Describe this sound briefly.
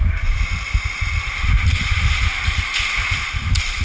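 Irregular low thuds and rustling from a camera-wearing player moving through an indoor airsoft course, with a few faint sharp clicks.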